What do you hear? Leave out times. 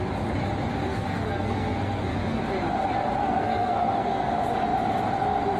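Inside a Metro C Line light-rail car running at speed: a steady rolling rumble of the wheels on the track.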